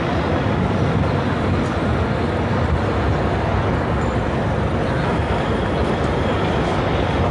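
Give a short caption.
Steady city traffic noise: a continuous rumble of vehicles with no single event standing out.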